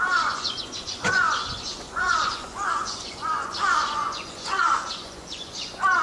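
Crows cawing over and over outdoors at dawn, a short harsh caw every half second to second, sometimes in quick pairs.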